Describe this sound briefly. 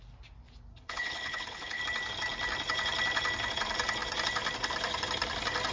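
Motor-driven Hobbies fret saw running, its blade arm reciprocating with a rapid sewing-machine-like clatter and a steady high whine.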